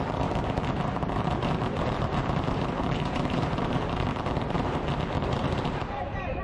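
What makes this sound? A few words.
firecrackers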